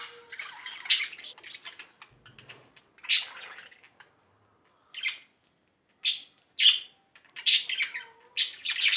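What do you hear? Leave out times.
A flock of budgerigars chirping and chattering.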